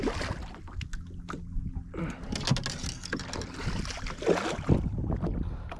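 Water swishing and splashing at a small boat as it is pushed along by hand, in a few irregular surges, with wind on the microphone.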